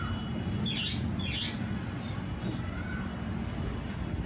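Steady low rumble of distant traffic, with two short harsh bird calls about a second in and a faint chirp or two.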